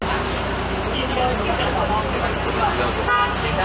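Inside a city bus: the engine's steady low rumble under nearby voices, with one short vehicle horn toot about three seconds in.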